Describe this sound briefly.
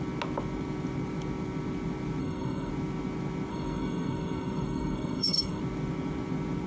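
FrSky Horus radio transmitter in use over a faint steady hum.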